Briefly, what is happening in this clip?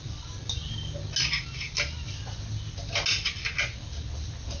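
Irregular metallic clicks and taps of a hand wrench working the ignition coil's mounting bolt tight on the engine block, over a faint steady low hum.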